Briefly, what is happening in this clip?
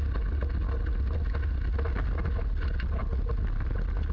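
An autocross race car heard from inside its cabin: the engine runs hard with its pitch rising and falling, over a heavy low rumble and frequent clicks and knocks from the rough dirt track.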